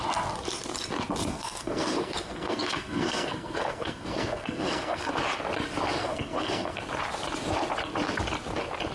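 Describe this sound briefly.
A person eating close to the microphone: irregular crunchy bites and wet chewing, with no pause long enough to break them up.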